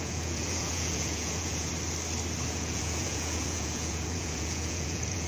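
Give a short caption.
River water rushing and churning around concrete culvert pipes: a steady, even rush.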